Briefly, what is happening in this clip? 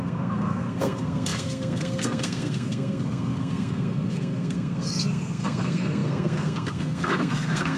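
Excavator's diesel engine running steadily, heard from inside the cab, with scattered cracks, snaps and knocks as the bucket digs out roots and tears through brush.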